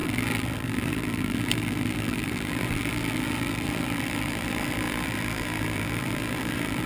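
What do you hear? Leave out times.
ATV engine running steadily under way on a rough, muddy trail, with a few knocks and clatter from the machine going over the ruts and rocks.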